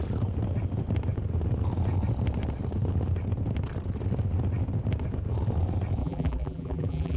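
A horse's hoofbeats as it moves over the ground, as a string of short knocks over a steady low rumble.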